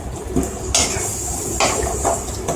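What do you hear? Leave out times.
Ginger-garlic-green-chilli paste sizzling in oil in a pan of onion-tomato masala.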